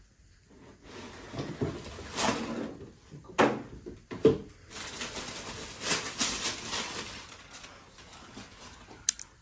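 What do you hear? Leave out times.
Paper and cardboard rustling as a sneaker box is opened and the wrapped shoes are pulled out, with a few sharp knocks from the box being handled.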